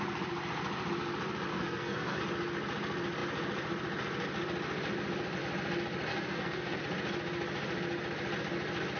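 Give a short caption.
Screw-type mustard oil expeller running under load, crushing seed and pushing out oil cake: a steady mechanical noise with a constant hum.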